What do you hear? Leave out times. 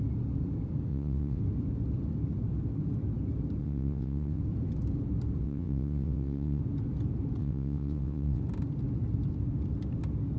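Steady low rumble of engine and airflow noise in the cabin of an Airbus A340-600 climbing out after take-off, its four Rolls-Royce Trent 500 engines at climb power.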